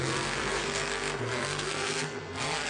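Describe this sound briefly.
Monster truck engine revving hard, its pitch rising and falling again and again.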